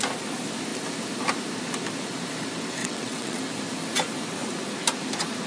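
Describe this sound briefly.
Irregular sharp metallic clicks and taps of pliers and a screwdriver working a concentric knockout loose from a steel electrical box, over a steady low machinery hum.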